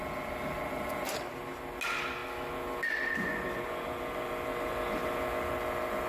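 Batting practice off a pitching machine: three sharp cracks, about a second and a half, one and a half and two and a half seconds in. The last one has a short metallic ring as the ball comes off a metal bat. A steady machine hum runs underneath.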